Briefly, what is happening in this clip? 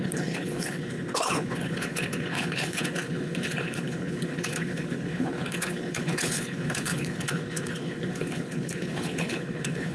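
Small tools and parts being handled: irregular light clicks, taps and rattles over a steady low hum.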